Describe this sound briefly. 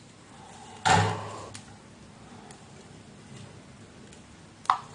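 Scattered light clicks and scratches of steel tweezers picking at the cord lacing and sleeved leads on a fan motor's stator winding.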